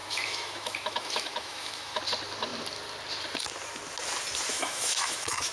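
Standard poodle puppy suckling at its mother's teats: a steady run of many small clicks, with a few louder sharp knocks about three and a half seconds in and near the end.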